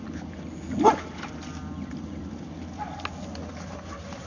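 A Labrador puppy gives one short yelp, rising in pitch, about half a second in. A couple of faint clicks follow later over a steady low outdoor background.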